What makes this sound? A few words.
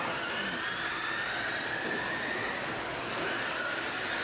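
RC car motor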